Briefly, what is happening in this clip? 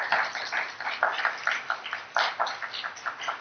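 Applause from a small audience: a couple of first claps.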